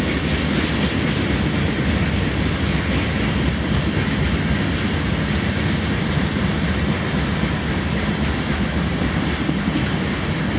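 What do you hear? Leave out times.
CSX freight train cars rolling past with a steady low rumble and clatter of wheels on rail.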